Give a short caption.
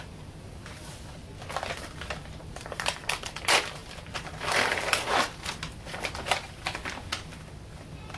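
Packaging of a sterile cap change kit crinkling and crackling as gloved hands unfold and open it.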